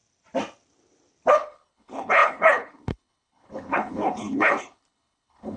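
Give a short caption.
Dog playing with a squeaky chicken toy.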